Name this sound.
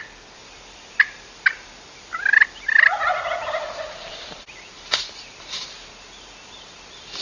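turkey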